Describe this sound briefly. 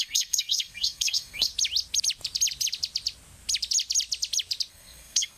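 Bar-winged prinia (ciblek) singing vigorously in repeated bursts of rapid, high chirps.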